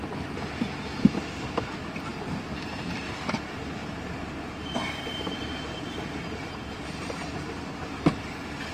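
Freight train of tank cars rolling past, a steady rumble of wheels on rail broken by irregular clanks and knocks from the cars, loudest about a second in and again near the end. A thin, brief wheel squeal comes about four and a half seconds in.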